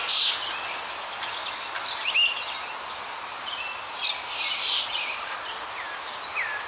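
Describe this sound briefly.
A chorus of songbirds chirping and calling over a steady background hiss.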